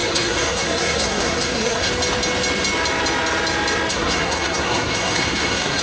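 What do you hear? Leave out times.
Mechanical railroad crossing bell ringing over the rumble and wheel clatter of a freight train passing through the crossing.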